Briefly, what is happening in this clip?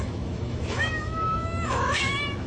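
Cat meowing repeatedly, a series of short meows that each rise and fall in pitch.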